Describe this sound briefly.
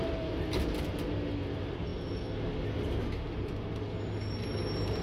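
Interior sound of a Scania N230UD OmniCity single-deck bus under way: its 9-litre five-cylinder diesel engine and drivetrain drone steadily with road noise.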